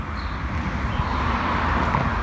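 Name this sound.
bird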